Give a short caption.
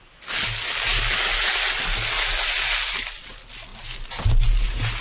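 Card-box packaging being handled.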